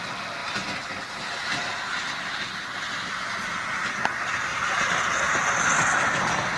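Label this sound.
model train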